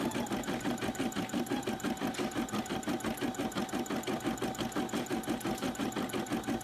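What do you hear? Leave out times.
Brother embroidery machine stitching at a rapid, even rate.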